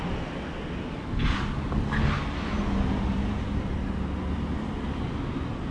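Road traffic: cars driving past with a steady low rumble, and two short swells of tyre hiss about one and a half seconds in.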